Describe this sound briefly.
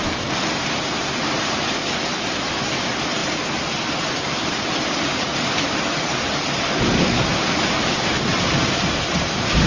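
Torrential rain falling steadily in a dense, even hiss.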